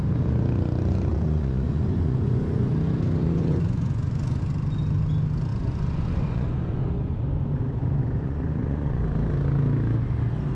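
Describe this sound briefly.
Motor vehicle traffic running close by with a steady low rumble.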